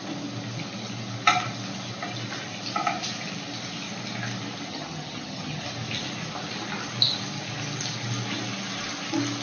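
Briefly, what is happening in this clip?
Sliced onions scraped off a steel plate with a wooden spatula into a pan of hot oil: a faint steady frying sizzle under soft scrapes and light knocks of the spatula on the plate and pan.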